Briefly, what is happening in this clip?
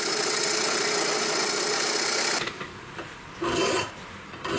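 Hand file rasping across the brass of an old hammer head.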